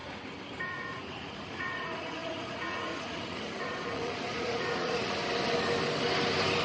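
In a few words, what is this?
train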